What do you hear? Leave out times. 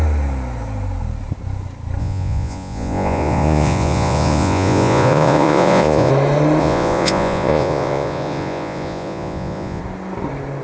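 A stock Mercedes-AMG A45's turbocharged 2.0-litre four-cylinder engine and exhaust.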